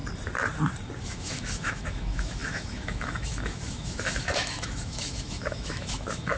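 Shih Tzu puppies playing with a bundle of cotton strings: scattered rustling and light taps, with a sharp knock shortly after the start and another about four and a half seconds in.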